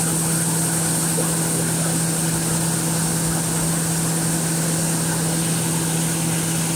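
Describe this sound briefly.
Heavy machinery at an offshore worksite droning steadily: an even low hum with a faint high whine above it.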